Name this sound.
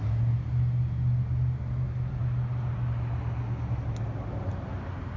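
vehicle engine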